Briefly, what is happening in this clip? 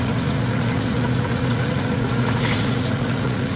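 Steady low hum of a running microwave oven under the even sizzle of chicken strips frying in a pan of hot oil.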